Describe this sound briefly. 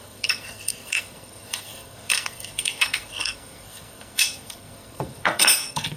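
A metal spoon clinking against a glass and a steel bowl as sugar is scooped out and tipped in: a series of separate clinks.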